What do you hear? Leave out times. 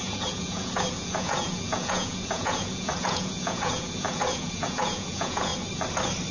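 LEGO SPIKE Essential motor running with a steady whine as it drives a LEGO earthquake shake table.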